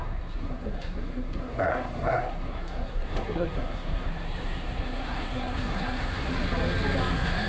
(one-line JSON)
{"title": "Fuxing Rd., Taitung - In the bus station", "date": "2014-01-16 10:26:00", "description": "In the bus station, Traffic Sound, Dialogue among the elderly, Dogs barking, Binaural recordings, Zoom H4n+ Soundman OKM II ( SoundMap2014016 -4)", "latitude": "22.75", "longitude": "121.15", "timezone": "Asia/Taipei"}